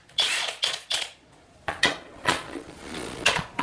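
Irregular metallic clinks and knocks of handling, as two cordless impact drivers fitted with sockets are picked up and set onto lag bolt heads in timber.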